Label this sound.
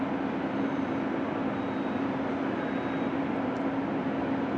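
vehicle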